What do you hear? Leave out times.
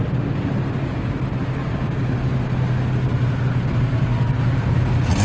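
Refuse packer truck's engine running steadily.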